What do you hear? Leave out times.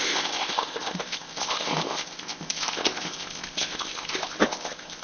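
Water splashing and dribbling as a small hooked trout is taken by hand from shallow stream water, in short irregular splashes.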